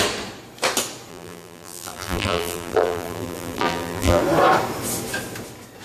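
A refrigerator door opened and containers moved around on its shelves: a run of separate knocks, clacks and clatters at uneven gaps, one with a low thud.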